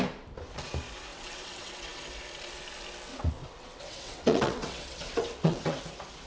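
Kitchen tap running into a stainless steel sink during hand dish-washing, with a few irregular knocks and clinks of dishes, the loudest about four and a half to six seconds in.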